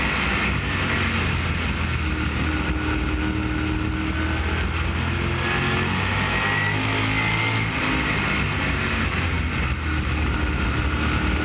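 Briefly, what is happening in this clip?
Onboard sound of an open-wheel oval race car's engine at racing speed.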